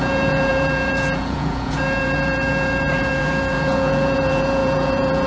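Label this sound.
electrosurgical generator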